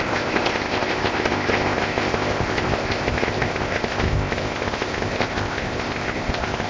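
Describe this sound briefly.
Steady rain falling on wet, stony ground, a dense patter of drops.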